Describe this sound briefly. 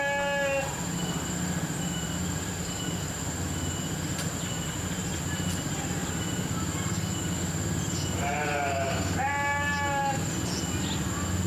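Livestock bleating.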